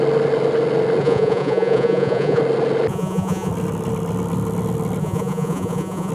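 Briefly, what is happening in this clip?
Hidea 9.8 outboard motor running steadily with an even hum.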